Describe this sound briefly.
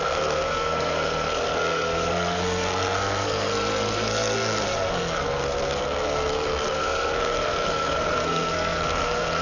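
Herald Classic motorcycle engine running steadily at idle.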